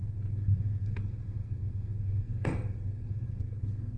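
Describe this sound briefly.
Handling noise from a smartphone turned over in the hands: a few sharp clicks and taps.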